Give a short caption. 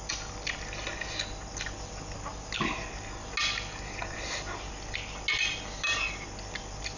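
Metal spoon and fork clinking and scraping against a ceramic plate of noodle soup, in scattered sharp clinks with pauses between, along with slurping of noodles and broth.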